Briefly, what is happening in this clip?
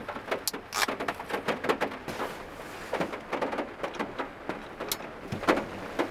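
Heavy rain falling on the roof of a small van, heard from inside the cabin: a dense, uneven run of sharp drop hits over a steady hiss.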